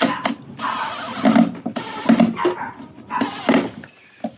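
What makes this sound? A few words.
cordless drill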